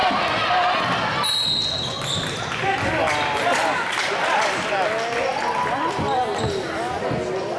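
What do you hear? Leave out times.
Basketball game in a large gym.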